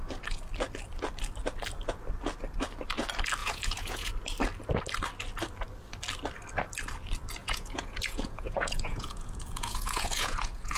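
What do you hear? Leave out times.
Close-miked eating: crunchy bites and steady chewing of a battered fried slice, with dense crackles and mouth clicks.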